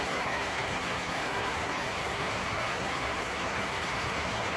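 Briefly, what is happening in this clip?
Heavy downpour heard from inside a workshop: a steady, loud hiss.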